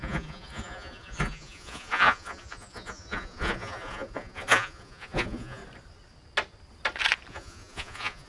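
Keys jangling and clicking in the lock of a motorhome's exterior storage locker, then the locker hatch being unlatched and swung open, as a series of separate clicks and rattles.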